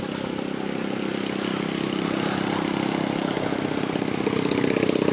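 A small engine running steadily with an even, rapid pulse, faint at first and getting louder near the end.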